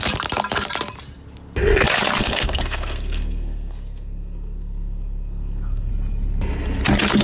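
Hard plastic toys and household items cracking and crunching under a car tyre: crackling at the start, a loud snap about one and a half seconds in followed by more crunching, then a low steady rumble before more cracking near the end.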